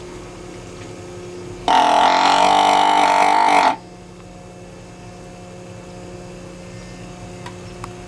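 Hand-held deer call blown once, a loud pitched call held steady for about two seconds, over a faint steady hum.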